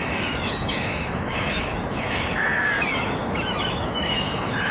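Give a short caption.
Several birds singing together in a continuous chorus of quick high chirps and trills.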